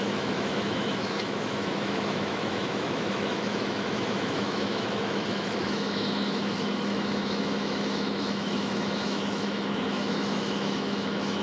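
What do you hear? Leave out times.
A large engine running steadily at a fixed speed, a constant drone over a broad hiss.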